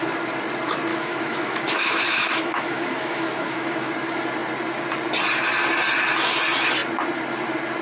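Gloved hands rubbing and pressing a waterproofing membrane sheet down into a corner: two rubbing passes, the second longer, each ending in a sharp tap. A steady low hum runs underneath.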